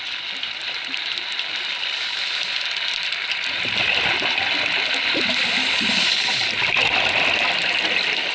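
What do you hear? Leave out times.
Underwater sound of scuba divers' exhaled bubbles gurgling in several bursts.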